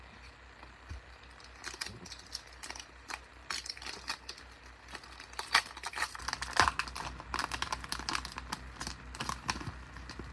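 Foil Bowman baseball-card pack wrappers crinkling in the hands, a run of many small crackles and clicks that starts about one and a half seconds in and is busiest past the middle.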